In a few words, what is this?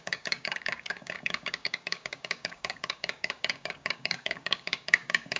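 spoon stirring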